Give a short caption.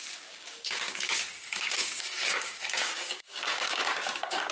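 Kitchen prep handling sounds while measuring baking ingredients: paper sugar and flour bags rustling, and a metal spoon scraping and clinking against a cup. These come in clusters of sharp clicks with short quiet gaps between them.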